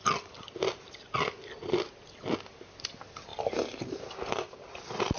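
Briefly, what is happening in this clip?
Close-miked crunching and chewing of frozen ice.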